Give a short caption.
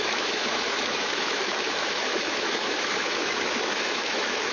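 Water splashing into a shallow stone basin and running over the stone spillways of a park fountain's cascades.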